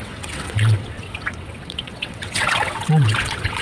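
Hands groping in shallow muddy water, with small splashes and trickling that get busier in the second half. Two brief low voice sounds come about a second in and about three seconds in.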